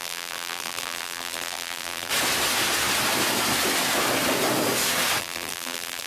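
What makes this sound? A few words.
pet dryer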